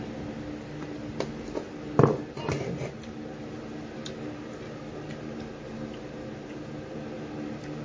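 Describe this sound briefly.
Eating at a plate by hand: scattered sharp clicks and knocks of fingers and food against the dish.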